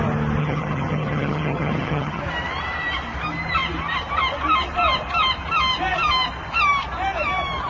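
A small boat's motor runs steadily and stops about one and a half seconds in. Then a gull calls over and over in quick, wavering cries.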